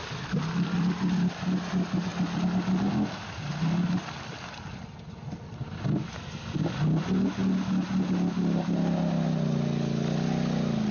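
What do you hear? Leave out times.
ATV engine revving up and down in short bursts.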